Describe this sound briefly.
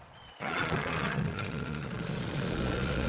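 Dusk nature ambience.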